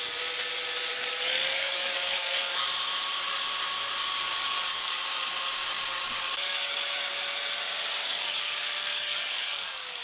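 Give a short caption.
Electric angle grinder running and grinding paint off the steel frame down to bare metal before welding: a steady motor whine under the harsh grating of the disc on metal.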